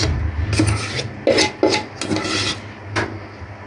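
Spatula scraping the last cake batter from the sides of a mixing bowl into a baking pan: a run of short, irregular scrapes, a few sharper ones about one and a half seconds in.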